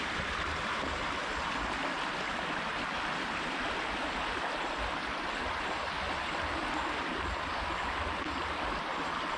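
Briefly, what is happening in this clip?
Steady rush of river water pouring over a weir, a constant even roar without a break.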